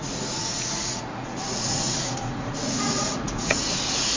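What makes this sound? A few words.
airbrush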